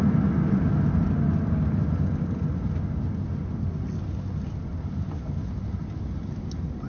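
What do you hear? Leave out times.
Road and engine rumble heard from inside a moving car: a steady low drone that slowly eases off.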